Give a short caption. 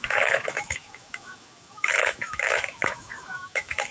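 Plastic Rubik's Cube turned rapidly by hand: layers clicking and clacking in quick irregular bursts.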